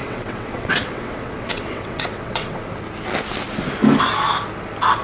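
A few light clicks and knocks of handling, then a short hiss of an aerosol can of furniture polish sprayed onto the bicycle frame about four seconds in, with a briefer spurt near the end.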